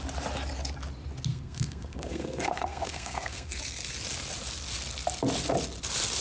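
Clear plastic bag crinkling and rustling as it is handled and pulled off a small tripod, growing busier in the second half, with a couple of light knocks a little before the end.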